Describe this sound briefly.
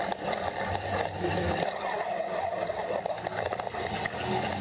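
FRC competition robot's electric drive motors and gearboxes running and the frame rattling, picked up loud and close by a camera mounted on the robot, over a steady arena din.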